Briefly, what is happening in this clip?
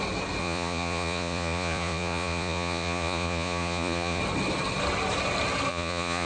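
A small motor running steadily: a constant hum over an even background noise.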